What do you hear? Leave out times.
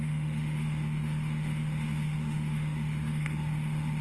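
Motorcycle engine running steadily at cruising speed, heard from the bike the camera rides on, with wind and road noise. The pitch holds constant with no shifts or revving.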